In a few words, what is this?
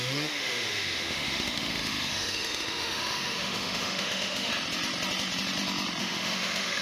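chainsaw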